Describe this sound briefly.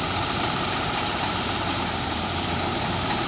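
Tractor-mounted combine harvester running as it cuts wheat.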